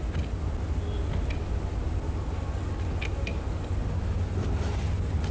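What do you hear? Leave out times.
Kitchen utensil sounds as biryani rice is turned in a steel pan with a spatula and served onto a ceramic plate with a slotted spoon.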